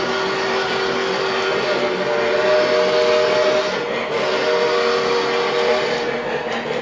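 A model train running with a steady whirring rumble. Its horn sounds a chord twice: a long blast about two seconds in, then a shorter one after a brief break.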